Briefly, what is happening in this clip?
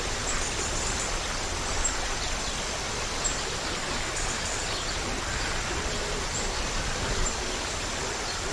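Creek water running over rocks in a steady, even rush, with faint high chirps now and then.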